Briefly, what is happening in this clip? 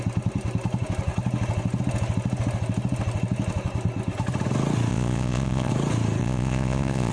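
Royal Enfield Classic 350's single-cylinder engine idling through an aftermarket Indori silencer fitted in place of the stock one, giving the steady, slow thumping Bullet exhaust note, heard close to the silencer.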